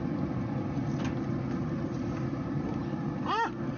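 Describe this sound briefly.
A steady low rumble.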